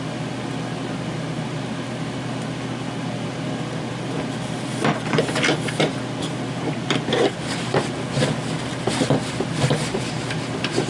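Hands handling a hard plastic toy robot while pressing a sticker onto it: scattered light clicks, knocks and rubbing, starting about four and a half seconds in, over a steady low hum.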